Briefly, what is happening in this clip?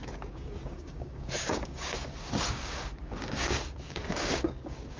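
Handling noise: scattered light knocks and clicks with rustling, as a person lying on cardboard over gravel shifts about and handles a replacement air brake spring chamber (piggyback) to fit it.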